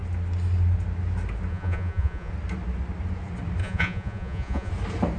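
Scattered light clicks and taps as wires and plastic parts of the drone are handled during soldering, a few of them about a second apart, over a steady low hum.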